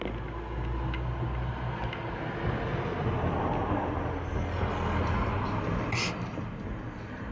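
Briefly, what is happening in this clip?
Scattered clicks and knocks over the first two-thirds, with a few louder short sharp sounds among them.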